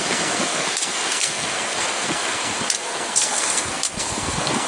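Steady rush of heavy rain and running stream water, with a few sharp ticks scattered through it.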